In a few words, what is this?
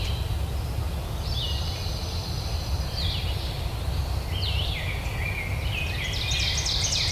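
turkey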